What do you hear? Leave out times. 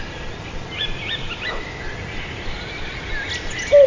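Water poured into a drinking glass.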